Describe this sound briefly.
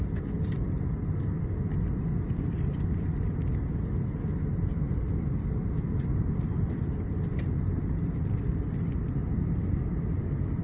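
Steady cabin noise of an Airbus A321neo airliner: an even, low rush of engine and airflow, with a faint high hum on top and a few light clicks.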